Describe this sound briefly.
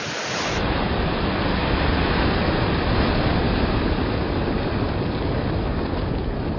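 Choppy seawater rushing and splashing close to the microphone, with wind buffeting it.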